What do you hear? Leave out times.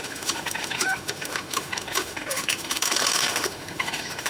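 Thin wooden formwork boards being knocked loose and slid out from under a cement-and-brick grill hood: irregular clicks and knocks of wood on brick and cement.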